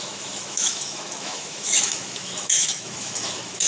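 A spatula stirring shrimp in a thick mustard masala in a kadhai, scraping against the pan several times at irregular intervals.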